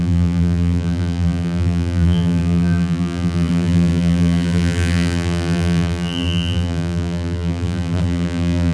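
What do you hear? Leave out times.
Motor vehicle engines running past on the street, a steady low hum.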